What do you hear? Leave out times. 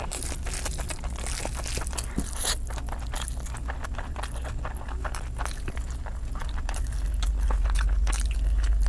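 Chewing mouthfuls of chicken biryani eaten by hand: many small wet mouth clicks and crunches.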